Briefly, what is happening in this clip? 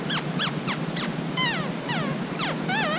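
Tree squirrel alarm calls in three bouts.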